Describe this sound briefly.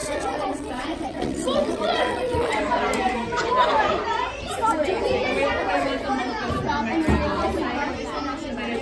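A roomful of children chattering, many voices talking over one another at once in a steady babble.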